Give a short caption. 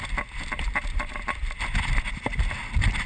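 Wind rumble and handling noise on a body-worn camera during parkour running, with irregular knocks and thumps from footfalls and body movement.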